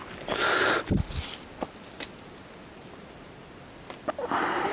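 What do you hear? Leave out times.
Steady high-pitched insect chorus in the bush.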